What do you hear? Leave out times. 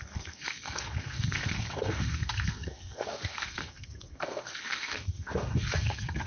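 Footsteps wading through shallow muddy water and wet grass, in uneven steps.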